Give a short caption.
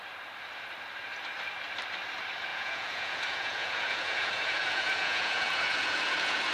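Diesel freight locomotives and their train rolling past close by, engines running and wheels clacking over rail joints.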